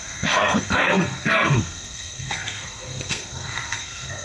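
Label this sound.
cough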